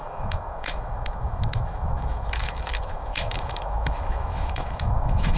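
Scrap-wood fire in a fire pit crackling, with irregular sharp snaps and pops; two louder cracks come about half a second in and just before three and a half seconds in.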